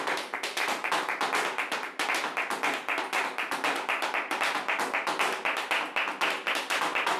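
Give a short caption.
Flamenco footwork (zapateado).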